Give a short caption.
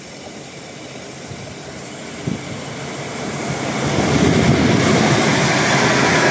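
A pair of electric locomotives, SNCB class 19 no. 1904 leading class 18 no. 1811, running light past at speed.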